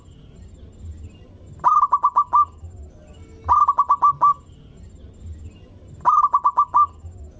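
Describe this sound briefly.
Zebra dove (perkutut) cooing.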